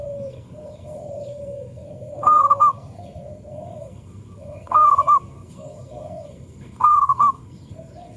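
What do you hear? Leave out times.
Zebra dove (perkutut) singing steadily.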